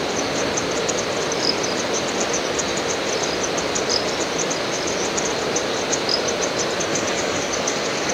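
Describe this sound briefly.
Insects chirping in a forest at dusk: a fast, even train of high chirps.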